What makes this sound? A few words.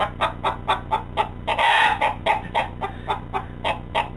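chicken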